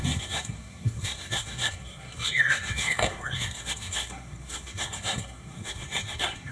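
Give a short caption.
Wax apples (jamrul) being grated on a stainless steel hand grater, the fruit rasping against the metal teeth in repeated quick strokes.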